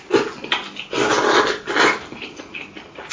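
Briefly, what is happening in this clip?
A person slurping hot pot noodles and broth from a small bowl.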